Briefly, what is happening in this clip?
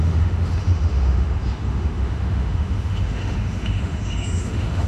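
Outdoor ambience.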